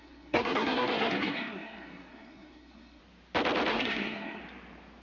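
American .30-calibre Browning heavy machine gun firing two short bursts of automatic fire about three seconds apart. Each burst starts sharply and trails off in a long fading echo.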